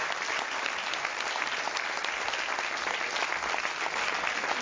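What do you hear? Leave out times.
Audience applauding steadily in a large hall, with voices calling out over the clapping at several points.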